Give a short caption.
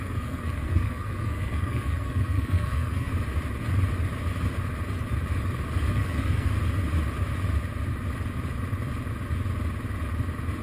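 Suzuki DR650's single-cylinder four-stroke engine running steadily as the motorcycle rides along, with no marked revving.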